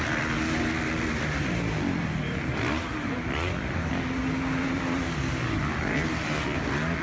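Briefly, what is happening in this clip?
Several motocross bikes' engines revving hard, pitch rising and falling again and again as the riders work the throttle and shift, with a few short sharp knocks among them.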